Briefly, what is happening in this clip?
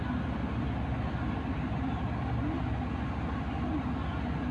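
Steady background noise: an even low rumble with hiss, unchanging throughout, with no distinct knocks or clicks.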